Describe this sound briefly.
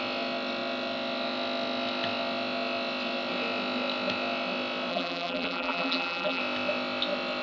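A steady electrical hum, with light crackles and pops from batter fritters (bhalle) frying in hot oil in a steel karahi as each one is dropped in.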